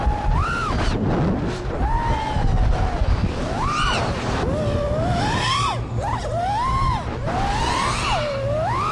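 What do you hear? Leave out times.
FPV freestyle quadcopter's brushless motors whining, the pitch sweeping up and down over and over as the throttle is punched and cut.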